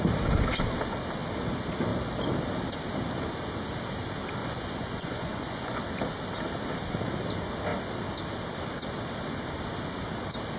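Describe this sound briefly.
Five-day-old barn swallow nestlings giving short, high squeaky cheeps at irregular intervals, with a few lower rustles.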